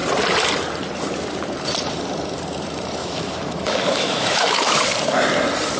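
Water sloshing and splashing in irregular bursts as a hooked carp is scooped into a landing net and lifted from the water, the loudest splashes coming about four and a half seconds in and again just before the end.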